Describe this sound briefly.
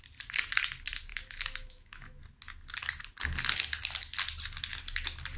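Foil and printed candy-bar wrapper crinkling and tearing as a white chocolate bar is unwrapped by hand.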